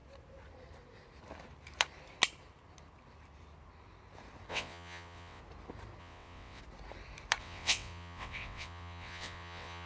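Sharp clicks of a small knife being drawn from the waistband and handled: two close together about two seconds in, one near the middle, two more about seven and a half seconds in, then a few fainter ones.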